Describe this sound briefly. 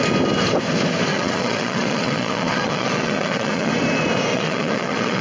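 A 7.25 inch gauge miniature train running: a steady rumble of the wheels on the rails and the diesel locomotive's engine.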